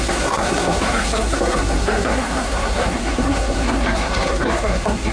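Salt cod with garlic cooking in olive oil in a pan, crackling with many small irregular clicks and ticks.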